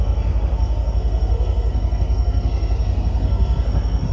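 Amtrak F59PHI diesel-electric locomotive idling with its train standing at the platform: a steady low rumble with a fast, even throb.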